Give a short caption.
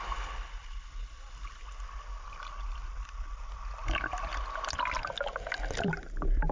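Sea water sloshing and splashing as a diver wades in shallow water, with a steady high hum.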